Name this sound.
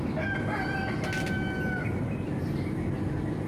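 rooster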